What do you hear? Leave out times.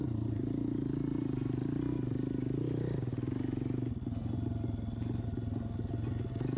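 MRF 140 RC-Z pit bike's four-stroke single-cylinder engine running while the bike is ridden along a dirt trail. Its pitch rises and falls with the throttle.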